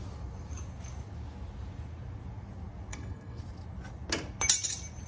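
Light metallic clinks of a driver bit and hand tools against the engine's bolts and fittings: a faint click about three seconds in and a louder cluster of clinks near the end, over a low steady hum.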